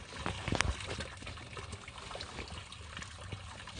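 Irregular crackling and small pops over a faint hiss, with one sharper crack about a second in.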